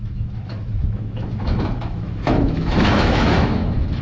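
An old heavy truck rolling backward along a steel trailer deck, with a running engine humming low underneath. About two and a half seconds in comes a loud rumbling clatter that lasts about a second and a half as the truck's wheels run over the deck.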